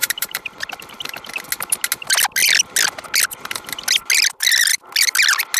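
Raw pork squeaking and squelching in quick, irregular bursts as hands pull and tear it apart on a wooden chopping block, with a cleaver blade scraping against the board.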